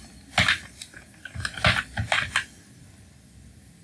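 Computer keyboard keys clacking as a short word is typed: a quick, uneven run of keystrokes over about two and a half seconds, then stopping.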